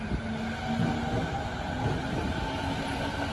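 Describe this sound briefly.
A JR East 209 series electric train pulls away and accelerates. Its motor whine climbs steadily in pitch, and the rumble of wheels on rail grows louder as the cars pass close by.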